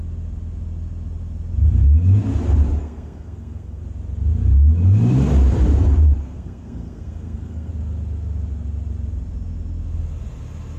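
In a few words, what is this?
car engine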